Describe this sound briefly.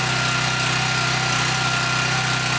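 A log splitter's small gasoline engine, just pull-started, runs steadily.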